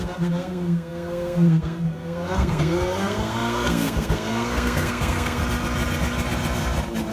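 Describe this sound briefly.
Off-road 4x4's engine running at steady raised revs.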